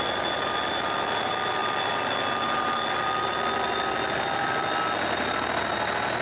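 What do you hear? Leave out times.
Class 57 diesel-electric locomotive 57601's EMD two-stroke engine working under power as it draws its train away, with a high whine that rises slowly in pitch.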